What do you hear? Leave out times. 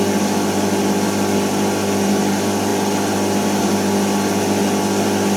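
Hoover Optima OPH714D washing machine on its final spin, the drum turning at a steady speed with the motor giving a steady whine.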